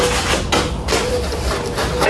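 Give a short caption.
A detailing brush scrubbing over foam-covered engine parts and plastic covers in short, rapid strokes, with a few sharper knocks of the brush against the plastic.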